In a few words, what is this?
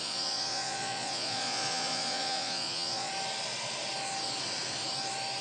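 vacuum cleaner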